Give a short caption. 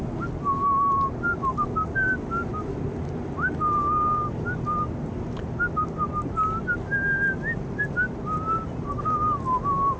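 A person whistling a wandering tune, one clear note at a time with short glides between notes, over a faint low background rumble.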